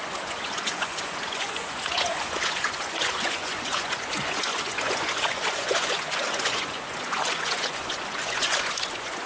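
Shallow stream water running steadily, with repeated small splashes and sloshing as hands work a stringer of trout in the water.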